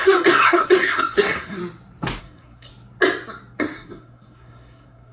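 A woman coughing hard, a quick run of coughs about every half second, then a knock on the table a little over one and a half seconds in, followed by two more single coughs.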